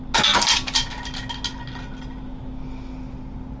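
A brief run of light clattering clicks about half a second in, from hard objects set down on a glass tabletop, then a faint steady hum.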